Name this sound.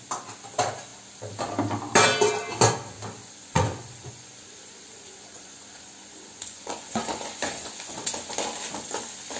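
cookware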